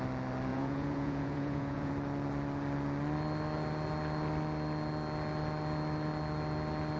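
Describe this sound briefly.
RC flying wing's motor and propeller running in flight, heard from the airframe.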